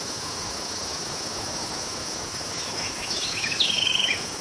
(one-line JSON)
{"title": "Serinha - Small wood in the Brazilian countryside, insects and birds", "date": "2018-03-10 16:00:00", "description": "Close to the small village of Serinha, during the day, some insects, a few birds, the river far away in background and sometimes light voices (far away).\nRecorded with a MS Schoeps in a CINELA Windscreen\nSound Ref: BR-180310T03\nGPS: -22.388273, -44.552840", "latitude": "-22.39", "longitude": "-44.55", "altitude": "843", "timezone": "America/Sao_Paulo"}